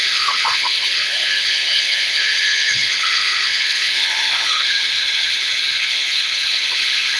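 Electric angle grinder with a foam polishing pad running steadily, buffing the paint on a motorcycle fuel tank, with a high, even hiss.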